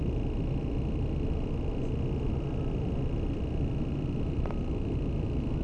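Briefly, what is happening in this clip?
Loud, steady in-cabin drone of a Beechcraft King Air 200's twin turboprops, with a steady high whine above the low rumble.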